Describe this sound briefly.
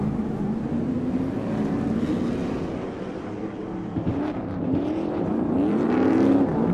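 Stadium Super Trucks' V8 race engines running at racing speed, the pitch rising and falling over and over as the drivers accelerate, shift and lift for corners, with several trucks heard at once.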